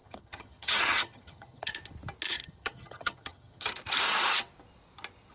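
Cordless impact driver with a socket on an extension running in three short bursts, the longest about half a second, backing out the engine shroud bolts. Light clicks and clinks of the socket and metal parts fall between the bursts.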